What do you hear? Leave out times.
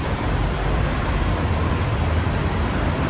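Busy city street traffic.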